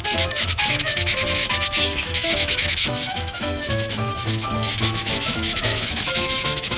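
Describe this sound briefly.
Prismacolor marker tip scratching back and forth on paper, colouring in a large area in long runs of quick strokes with brief pauses between them.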